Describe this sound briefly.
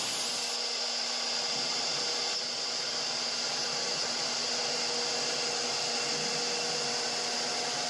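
CNC router spindle running at high speed with its bit routing through fibreboard: a steady high whine over continuous cutting noise.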